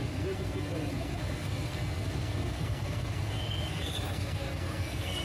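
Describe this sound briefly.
Diesel engines of heavy demolition excavators running steadily, with concrete breaking.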